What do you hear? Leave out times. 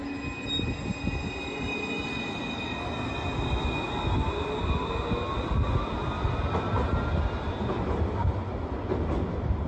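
Alstom Citadis tram pulling away, its electric traction motors whining in a steadily rising pitch as it gathers speed, over a low rumble from the wheels on the rails.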